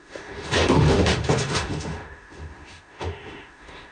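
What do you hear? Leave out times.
Dogs' paws and claws scrambling on wooden porch deck boards as a German Shepherd and a Bernedoodle puppy run and play.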